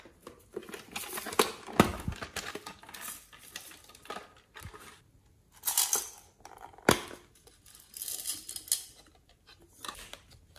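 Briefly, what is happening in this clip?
Close-up handling of slime-making materials: irregular clicks and taps of plastic pieces and trays.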